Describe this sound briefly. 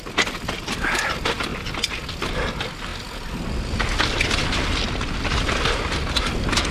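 Mountain bike riding downhill over rock slabs: tyres, chain and frame clattering with many small knocks, under heavy wind rumble on the helmet or chest camera's microphone.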